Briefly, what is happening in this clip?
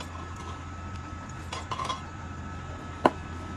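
A metal spoon clinking against a plastic mixing bowl of ingredients: a few separate knocks.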